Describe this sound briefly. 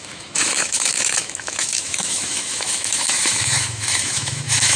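Dry twigs and branches crunching and snapping underfoot as someone steps through a bed of cut brush, with the rustle of branches being pulled by hand; irregular crackles, some louder snaps among them.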